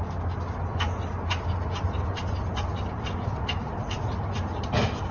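Light clicks and taps of small metal transmission parts being handled, over a steady low hum, with one louder knock about five seconds in.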